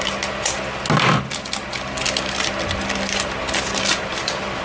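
Scissors cutting open a foil trading-card booster pack, with one sharp snip about a second in, then crisp crinkling and rustling of the foil wrapper as the cards are pulled out.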